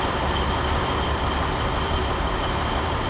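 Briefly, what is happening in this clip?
Diesel truck engine idling steadily at a fuel island, with a constant high whine over the low rumble.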